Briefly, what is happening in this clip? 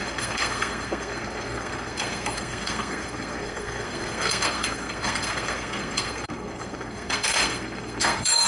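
Stew boiling in a stainless steel pot, with faint bubbling and small pops.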